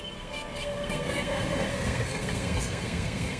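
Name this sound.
freight train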